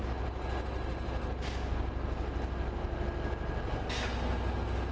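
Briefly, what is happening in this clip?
Machinery of a biomass gasification power plant running.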